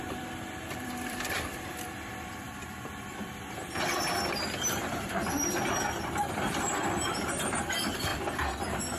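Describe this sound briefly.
Caterpillar 323 excavator's diesel engine and hydraulics running while its bucket tears into a metal-roofed building.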